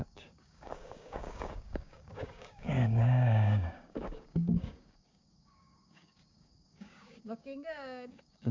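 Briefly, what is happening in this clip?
Hands-on carpentry sounds from fitting and clamping wooden siding boards: scattered knocks and handling noises.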